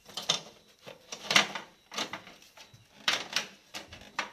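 Sheet-metal mounting plate of a wall-mounted air-conditioner indoor unit being handled against the unit's plastic back: a string of irregular clanks, clicks and rattles, about eight sharp knocks.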